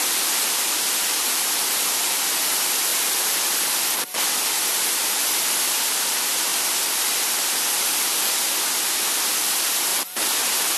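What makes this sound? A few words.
angle grinder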